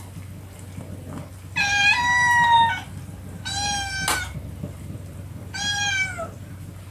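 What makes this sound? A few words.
cat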